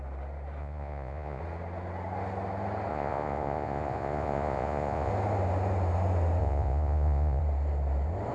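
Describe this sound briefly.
UAZ-469 off-roader's engine revving and pulling under load as it drives through shallow water.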